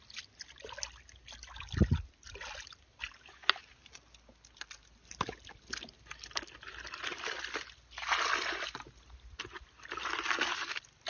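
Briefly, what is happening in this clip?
Muddy water pouring and splashing from a plastic bucket, with scattered small knocks and squelches in wet mud.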